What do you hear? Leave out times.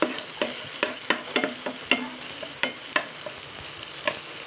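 Wooden spatula stirring onion and tomato sautéing in a nonstick frying pan, with frequent sharp taps and scrapes against the pan over a steady sizzle.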